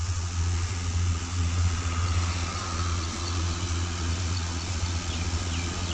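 Diesel locomotive hauling a passenger train as it approaches from a distance: a steady low engine rumble that grows slightly louder near the end.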